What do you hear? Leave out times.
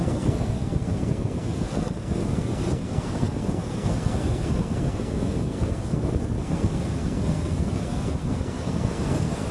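Steady wind and road noise of a car driving at speed, with wind buffeting the microphone as a constant low rumble.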